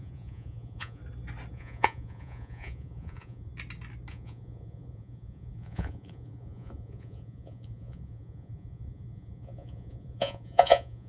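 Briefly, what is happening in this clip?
Metal spoon scraping crushed pineapple out of a tin can into a stainless steel mixing bowl.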